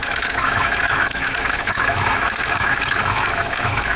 Sound effects > Natural elements and explosions
Water swirling with bunch of clattering.